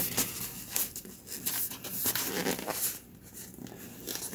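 Cardboard product packaging being handled and opened by hand: scattered rustles, scrapes and light taps, with a short lull about three seconds in.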